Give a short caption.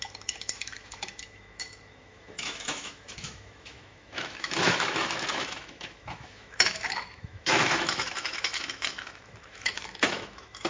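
Cocktail being mixed in a shaker: a bar spoon clinking as the ingredients are stirred, two loud rattling bursts.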